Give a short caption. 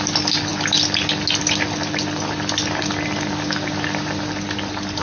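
Egg-coated, meat-stuffed pastry deep-frying in hot oil in a cast-iron kadai.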